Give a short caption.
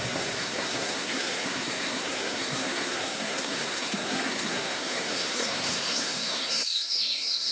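A mountain stream rushing steadily.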